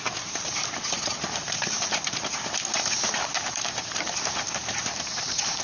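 Shod hooves of a racking horse striking a dirt track in a fast, even rack: quick, steady hoofbeats, with a few sharper strikes standing out. The mare wears 3/4 x 3/8 shoes.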